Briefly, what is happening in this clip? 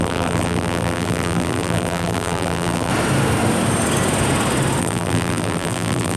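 Steady din of a crowded exhibition hall: an unbroken low engine-like drone with murmuring voices.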